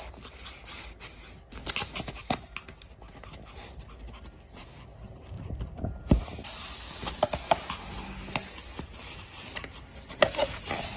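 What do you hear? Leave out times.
Pomeranian chewing and biting an empty cardboard kitchen-roll tube: irregular scratching and crunching of cardboard with scattered sharp crackles.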